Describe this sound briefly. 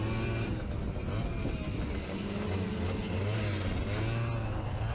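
Simson moped's 50 cc two-stroke single-cylinder engine running hard on board during racing laps, its pitch rising and falling repeatedly as the throttle opens and closes.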